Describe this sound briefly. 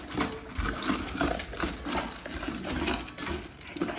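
A vizsla eating dry kibble fast from a stainless steel bowl: rapid clinking and rattling of kibble against the metal bowl.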